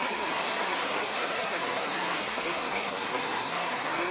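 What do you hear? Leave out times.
Boeing 747SP's four jet engines running at taxi power as the airliner taxis close by: a steady whine over a continuous rush of engine noise.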